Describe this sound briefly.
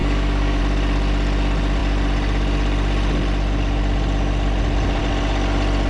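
John Deere compact tractor's diesel engine idling steadily at close range.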